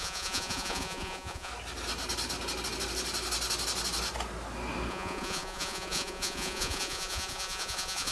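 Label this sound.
marker pen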